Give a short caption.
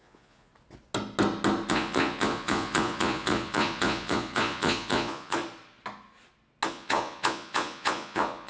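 Hammer blows on the edge of a sheet-steel floor-pan panel clamped over a hardwood die, bending the lip over a little at a time with many small blows.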